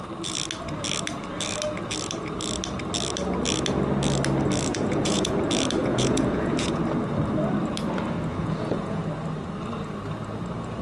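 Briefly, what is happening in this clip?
A 17-jewel Illinois pocket watch being wound at the crown.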